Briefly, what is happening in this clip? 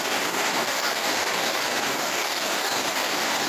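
Heavy tropical downpour: rain falling in a steady, even rush with no let-up.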